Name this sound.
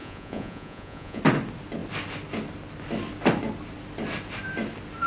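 pickaxe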